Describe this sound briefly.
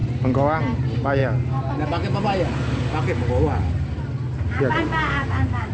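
Indistinct voices of people talking, over a steady low rumble of motor traffic.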